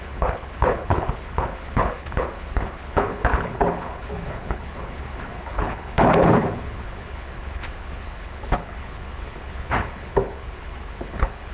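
Quick footsteps, about two or three a second, for the first four seconds. About six seconds in a door bangs, and a few scattered knocks follow.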